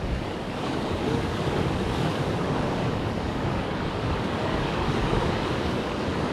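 Sea waves breaking and washing over the shoreline rocks, a steady surf noise, with wind buffeting the microphone.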